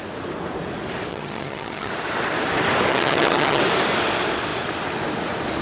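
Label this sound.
ocean waves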